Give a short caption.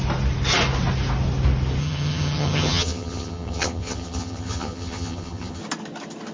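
Lead aprons and their hangers being handled on a rack: a few sharp clicks over a steady low hum.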